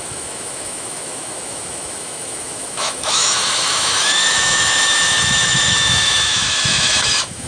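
Cordless drill driving a screw through a 1x4 board into a wooden 4x4 post. After a short blip about two and a half seconds in, the motor whine rises in pitch, holds steady for about four seconds, then stops abruptly.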